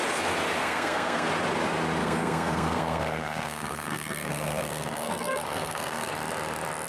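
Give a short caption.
Heavy diesel trucks and cars passing close by in a steady stream, engine drone and tyre noise swelling and fading as each vehicle goes by.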